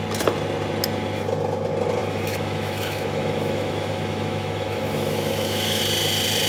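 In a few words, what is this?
lathe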